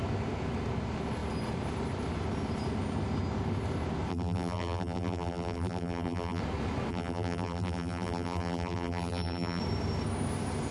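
Cummins ISL9 diesel engine of a 2011 NABI 416.15 (40-SFW) transit bus running steadily, heard from the rear seat inside the bus, with a low drone and road noise.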